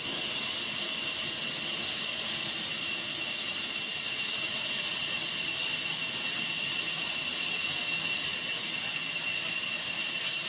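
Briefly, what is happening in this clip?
Sawmill band saw and its old stationary flywheel engine running, a loud, steady mechanical noise with a strong high hiss.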